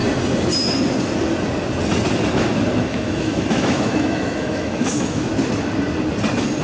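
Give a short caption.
Intermodal freight train's cars rolling past at close range: a steady rumble and clatter of wheels on rail.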